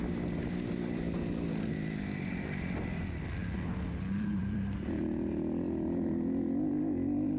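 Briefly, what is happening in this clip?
Kawasaki KX250F single-cylinder four-stroke motocross engine racing at full throttle. The pitch climbs repeatedly through the gears and drops back as the rider shuts off.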